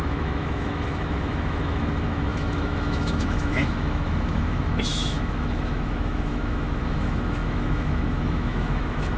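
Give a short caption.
A tractor-trailer truck's diesel engine running at low speed, heard from inside the cab while manoeuvring, with three short sharp hisses of compressed air, typical of the air brakes.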